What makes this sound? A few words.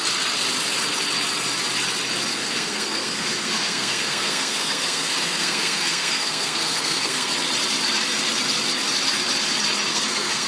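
bicycle engine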